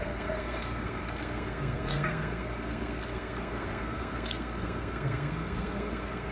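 Close-up wet eating sounds: shrimp being chewed, with lip smacks and fingers sucked clean of spicy garlic butter sauce, giving scattered short wet clicks. A couple of short low hums are heard partway through.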